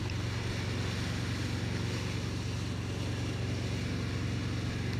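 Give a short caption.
Wake boat's inboard engine droning steadily close by, mixed with rushing water spray from the wake and wind buffeting the microphone.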